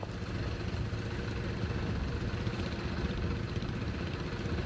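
Steady low engine rumble with a faint hum, fading in at the start: a passenger ferry's engine running on the water.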